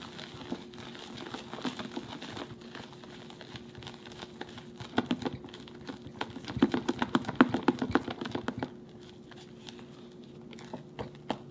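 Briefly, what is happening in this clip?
Silicone spatula stirring sticky melted marshmallow in a glass bowl.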